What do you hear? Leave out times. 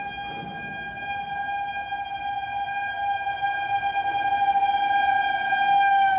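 Indian Railways express train passing at speed.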